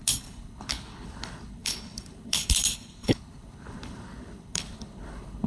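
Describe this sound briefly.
Sharp plastic clicks and clacks of a transforming robot tank figure being handled and posed, its ratchet joints clicking and parts knocking together. There are about six separate clicks.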